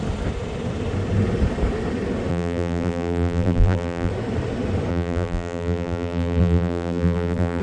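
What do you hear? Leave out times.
Golf cart driving along a paved road.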